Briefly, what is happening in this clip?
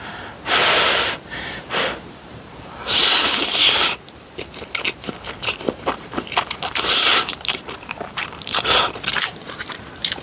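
Close-miked slurping and chewing of Buldak spicy stir-fried instant noodles.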